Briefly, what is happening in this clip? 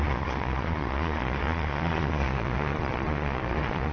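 Steady wind and road noise of a car driving at speed, a low rumble of engine and tyres under a hiss of rushing air.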